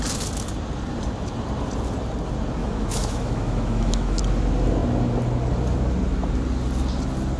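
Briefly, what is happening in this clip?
Road traffic.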